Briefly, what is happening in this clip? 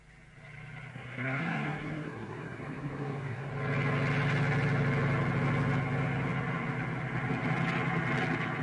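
Tanks driving past with their engines running and their tracks clattering.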